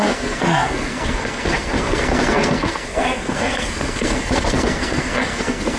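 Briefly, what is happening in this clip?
Mountain bike descending rough dirt singletrack: tyres rolling over dirt and roots with constant rattling and knocking from the bike.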